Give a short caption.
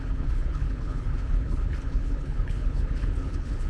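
Steady low mechanical hum with a thin, even whine above it and a few faint clicks.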